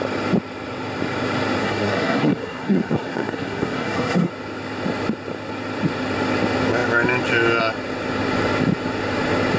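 Inside a car driving slowly along a town street: a steady engine and fan hum that swells and drops back every two seconds or so, with scattered knocks and rattles. A brief wavering pitched sound comes in about six and a half seconds in.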